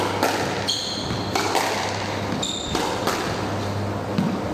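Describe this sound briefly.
Squash rally: the ball struck by rackets and smacking off the walls and floor at irregular intervals, echoing in the enclosed court.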